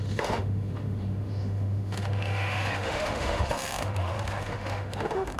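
Large plastic toy dump truck pushed along a cloth-covered surface, its wheels and gearing giving a rough grinding whirr for about two seconds, after a sharp knock about half a second in as a toy car is handled. A steady low hum runs under it.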